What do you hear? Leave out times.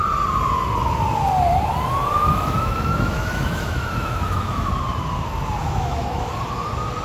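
An emergency vehicle's siren wailing.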